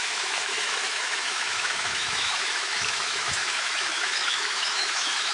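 Small, shallow stream trickling over stones: a steady, even babble of water.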